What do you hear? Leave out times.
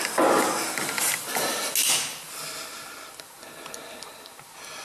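A few loud bumps and rustles of someone moving about.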